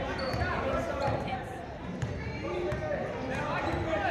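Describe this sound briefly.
Basketball dribbled on a hardwood gym floor amid crowd voices.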